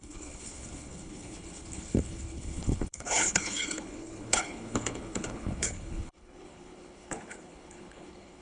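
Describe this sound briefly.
Metal utensils stirring and scraping in cooking pots: a perforated skimmer turning cooked rice and a spoon stirring sautéed green peppers, with clinks of metal on the pot and a light sizzle.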